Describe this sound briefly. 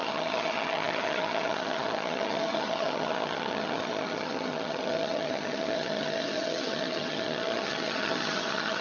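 Jet airliner engines running steadily: a constant whine of unchanging pitch over an even rushing noise.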